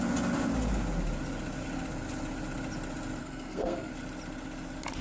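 Komatsu crawler excavator's diesel engine idling steadily, getting a little quieter about a second in. A single sharp knock stands out partway through, followed by a couple of small clicks near the end.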